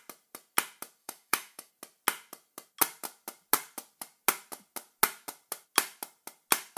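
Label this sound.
practice pad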